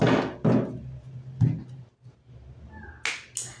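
A few soft clicks and taps from tarot cards and a card deck being handled on a tabletop, ending with two sharp clicks in quick succession about three seconds in.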